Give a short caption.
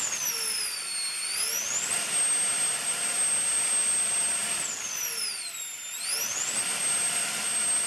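JP (Jingpin Hobby) 90mm all-metal CNC electric ducted fan on a 12S battery, run at full throttle on a thrust stand with a high steady whine.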